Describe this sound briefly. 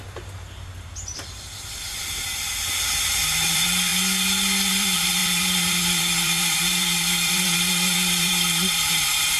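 Compressed air hissing out through a homemade cold smoke generator as the air is turned up.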